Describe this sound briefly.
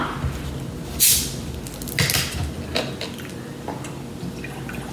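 A few sharp knocks as a glass and a plastic bottle are handled and set on a table.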